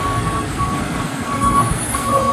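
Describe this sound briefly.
Front-loader garbage truck backing up, its reversing alarm giving a steady series of high beeps over the running engine.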